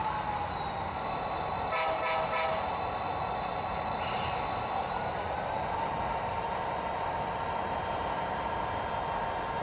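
Three short diesel horn blasts, played by a model locomotive's sound system on an HO scale layout, about one and a half seconds in, over a steady running drone with a faint whine.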